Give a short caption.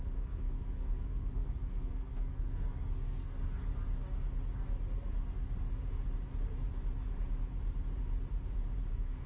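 Steady cabin drone of a double-decker bus, heard from the upper deck: low engine and road rumble with a constant hum, unchanging throughout.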